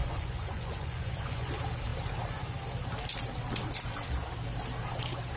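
Water rushing down a narrow concrete ditch, a steady low rumble, with a few sharp clicks a little past halfway and once more near the end.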